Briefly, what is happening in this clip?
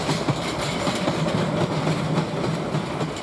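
Track-inspection train passing on the line, its wheels clicking over the rail joints.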